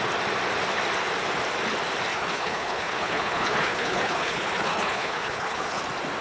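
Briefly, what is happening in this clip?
Small sea waves breaking and washing up over wet sand right at the waterline.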